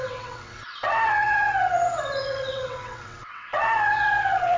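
Wolf howling: long calls that slide down in pitch. One fades just after the start, another begins about a second in, and a third begins near the end.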